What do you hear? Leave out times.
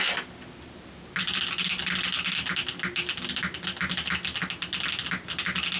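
Fast, continuous typing on a Mode Sonnet 75% mechanical keyboard fitted with Gateron Cream Soda switches and TX stabilizers.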